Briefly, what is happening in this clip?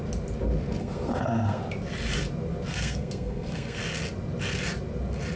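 Straight razor scraping stubble from a lathered cheek in a cross-grain pass.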